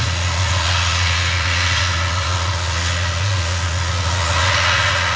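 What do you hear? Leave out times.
Titan armoured bridge layer's diesel engine running at a steady speed: a loud, constant low hum.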